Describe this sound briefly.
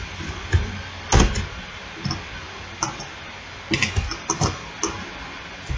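Computer keyboard keys and mouse buttons clicking in scattered short bursts as Blender shortcuts are entered.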